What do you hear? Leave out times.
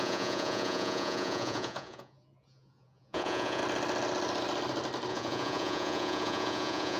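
Domestic electric sewing machine running at a steady speed, stitching a folded fabric strip onto cotton.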